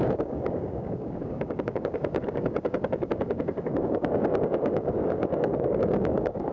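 Freefall wind rushing over a skydiver's helmet-camera microphone eases about half a second in and gives way to a rapid, even fluttering of parachute fabric as the canopy opens. The rushing wind comes back near the end.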